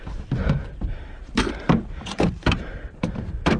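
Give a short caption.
Handling noise at an SUV's rear cargo area and door.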